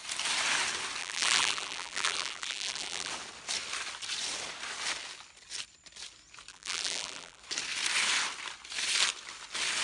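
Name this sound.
dry leaves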